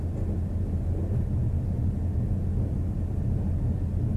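Steady low drone of ship engine-room machinery running continuously, with no change in pitch or level.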